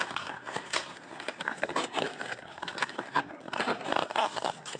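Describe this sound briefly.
Plastic shrink wrap and foil card-pack wrappers crinkling and rustling as they are handled, an irregular crackle that goes on throughout.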